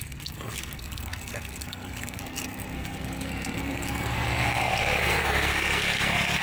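Water poured from a plastic bottle, running over a person's hands and splashing onto pavement. The splashing grows louder from about halfway through. A steady low hum runs underneath.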